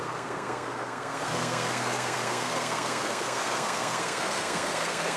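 Rushing stream water, a steady hiss of flowing water. About one and a half seconds in it turns brighter and fuller, like a small waterfall splashing over rocks.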